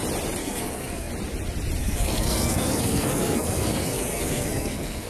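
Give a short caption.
Sea waves breaking and washing over a pebble beach.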